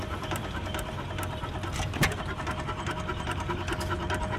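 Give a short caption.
Dunnville Monarch hit-and-miss gas engine of about 4 hp running on its governor.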